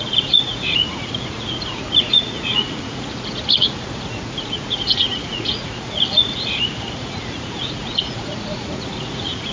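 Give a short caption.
Birds chirping and twittering on and off throughout, many short high notes over a faint steady background hiss.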